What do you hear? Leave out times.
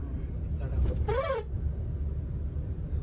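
Heavy truck's diesel engine droning steadily, heard from inside the cab while driving.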